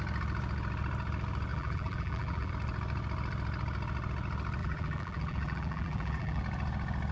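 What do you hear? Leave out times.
Mercedes-AMG GT S twin-turbo V8 idling steadily through its AMG Performance Exhaust, heard at the tailpipes, with no revving.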